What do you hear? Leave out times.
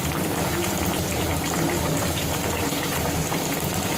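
Egg and cauliflower curry bubbling and popping as it simmers in a pan, with many small irregular pops over a steady low hum.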